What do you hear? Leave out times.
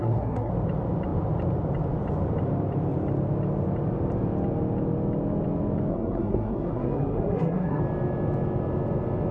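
Cabin sound of a 2020 Mazda CX-9 under way: steady road noise with its 2.5-litre turbocharged four-cylinder pulling.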